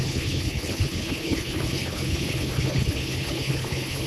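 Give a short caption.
Ferry engine running steadily under way, a constant low hum, under an even hiss of water rushing along the hull.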